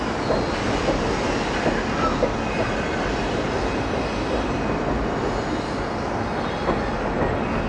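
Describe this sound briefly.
Freight train cars rolling past: a steady rumble with irregular clicks and clanks of wheels over the rail.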